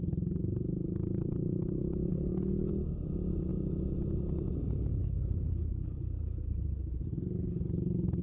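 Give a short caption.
Yamaha Aerox 155 scooter's single-cylinder, liquid-cooled 155 cc four-stroke engine running under way, heard raw without wind noise, together with road noise.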